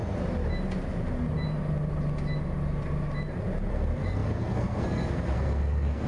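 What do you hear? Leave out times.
Inside a moving Scania OmniCity single-deck bus: the engine and transmission run under a heavy low rumble, their pitch rising and falling as the bus pulls away and slows, with road noise beneath.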